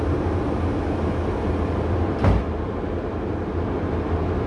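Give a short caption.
Bag-type workshop dust extractor running steadily.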